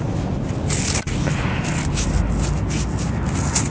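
Fingers scraping and sifting through coarse sand and gravel to pick out a buried coin: a run of short, irregular gritty scrapes with one sharp click about a second in.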